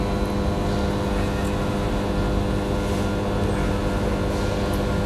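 Steady mechanical hum of a machine running, several constant tones over a low rumble.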